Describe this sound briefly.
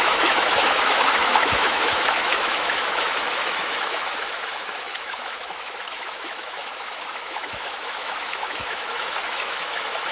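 Running water of a waterfall pouring into a pool, a steady rush and splash.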